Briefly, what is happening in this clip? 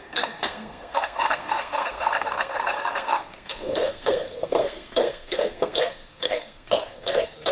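Metal spatula scraping and knocking against a hot wok while stir-frying food that sizzles.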